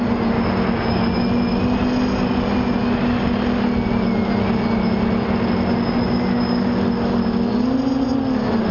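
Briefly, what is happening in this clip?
Quadcopter's four Tiger Motor 2216 800kv brushless motors with 10x5 propellers buzzing in flight, heard from the onboard camera, with a steady pitch that dips and recovers a few times as the throttle changes. Wind rushes over the microphone underneath.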